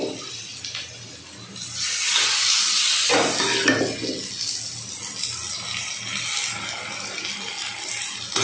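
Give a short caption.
Batter-coated snake gourd pieces frying in hot oil in a pan.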